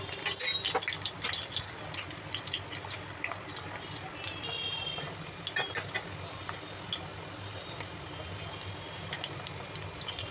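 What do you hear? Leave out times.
Kababs shallow-frying in hot oil in a steel pan.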